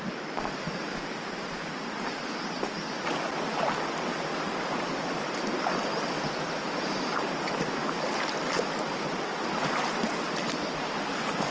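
Creek water rushing steadily, growing a little louder, with scattered light clicks and taps.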